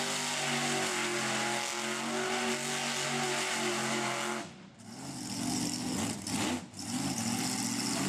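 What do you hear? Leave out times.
Red Baron monster truck's engine revving hard, over and over, its pitch rising and falling as the truck spins through the dirt.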